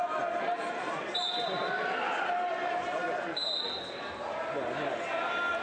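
Chatter of many voices in a large gymnasium, with two short high-pitched tones about two seconds apart.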